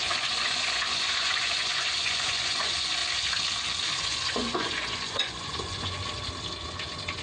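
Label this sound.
frying chicken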